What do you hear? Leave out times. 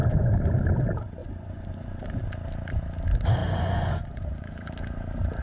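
Scuba diver's regulator breathing underwater, recorded close.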